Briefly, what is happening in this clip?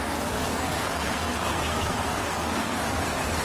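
American goldfinches chirping faintly: short, high chirps scattered throughout, over a steady background hiss and low rumble.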